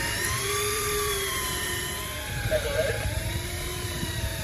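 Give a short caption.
Electric deep-drop fishing reel's motor whining as it winds line up from depth.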